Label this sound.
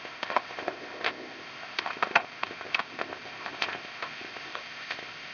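hedge trimmer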